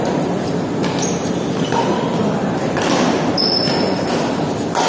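Badminton rally: shuttlecock struck by rackets in three sharp cracks about a second or two apart, the last and loudest near the end, with short high squeaks of sports shoes on the court floor in between.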